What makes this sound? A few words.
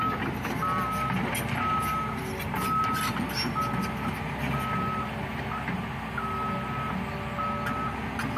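excavator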